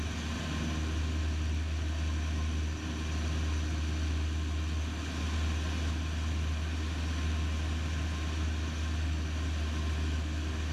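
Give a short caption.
Light single-engine aeroplane's piston engine and propeller droning steadily in flight, heard from inside the cockpit, with a strong low hum.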